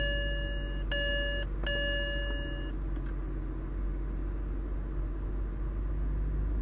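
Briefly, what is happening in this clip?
BMW 328i's 3.0-litre straight-six idling after a rough start with no throttle input, which the owner ties to Valero premium fuel and takes to be benign.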